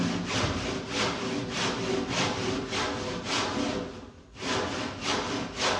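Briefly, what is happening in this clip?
Hand saw ripping down the grain of a timber rafter to cut a bridle-joint cheek, in quick, even back-and-forth strokes.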